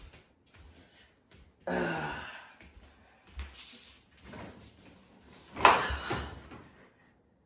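A man's footsteps, then a long vocal sigh falling in pitch. Near the end comes a heavy thump as he flops down onto an upholstered bed base, the loudest sound here.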